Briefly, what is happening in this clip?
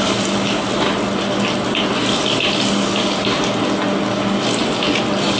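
Catfish pieces deep frying in a pot of hot oil: a steady sizzle, with scattered light clicks as metal tongs and a slotted spoon move the pieces in the pot, over a faint steady hum.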